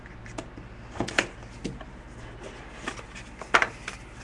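A few short, sharp clicks and taps from handling a box of trading cards as it is opened, over a steady low hum.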